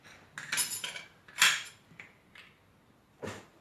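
Small ceramic bowls and metal kitchen utensils being moved and set down on a tiled tabletop: a handful of short clatters, the loudest about one and a half seconds in.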